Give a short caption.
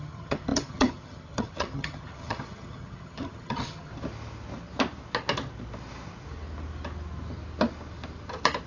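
Screws being taken out of a scooter's plastic front cowl: a run of sharp clicks and taps of the tool on plastic and metal.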